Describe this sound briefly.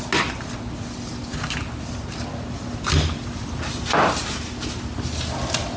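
A few light knocks and taps of things being handled on a worktable.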